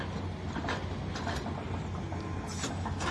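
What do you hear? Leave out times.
Crawler excavator's diesel engine running steadily while the machine works its boom and bucket, with scattered sharp metallic clanks and knocks.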